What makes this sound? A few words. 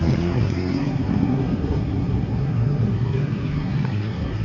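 rumble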